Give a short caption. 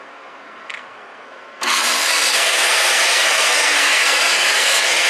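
Handheld circular saw cutting through a wooden board.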